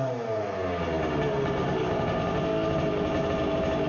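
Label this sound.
dirt bike engine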